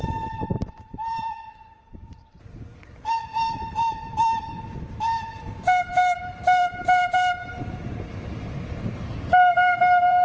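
Horn of a Trenitalia E.652 electric locomotive sounding a series of toots as it approaches and passes: first on a higher note, held and then in short bursts, then a run of quick toots on a lower note. The rumble of the passing locomotive comes between the blasts, and one longer low blast sounds near the end.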